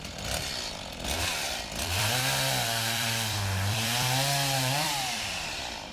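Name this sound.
chainsaw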